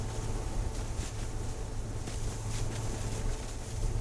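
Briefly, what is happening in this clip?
Bass boat's outboard engine running steadily with a low drone as the boat travels over choppy water, with heavy wind noise on the microphone.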